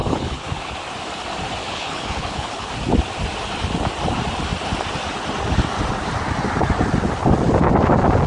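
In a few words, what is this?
wind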